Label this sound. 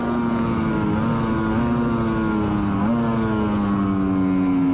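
motorcycle engine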